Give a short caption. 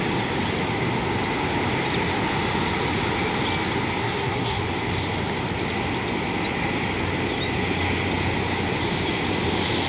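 Steady outdoor ambience.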